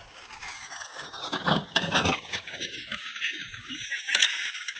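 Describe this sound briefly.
Black plastic trash bags rustling and crinkling as debris is cleared into them.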